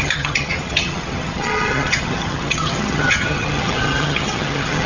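Close-miked chewing of crispy fried chicken: wet mouth clicks, smacks and crunches in quick irregular succession over a steady low hum.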